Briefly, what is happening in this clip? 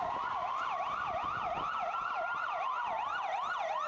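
Several Mossos d'Esquadra police van sirens sounding at once.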